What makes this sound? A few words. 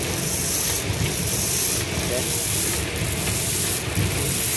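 falling kernels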